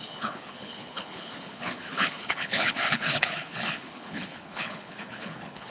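Two Staffordshire bull terriers panting with quick, irregular breaths as they play-wrestle. The panting is loudest around the middle, when the dogs come close.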